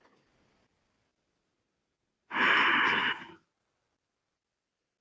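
A person's long, audible exhale, a breathy sigh lasting about a second, beginning about two and a half seconds in.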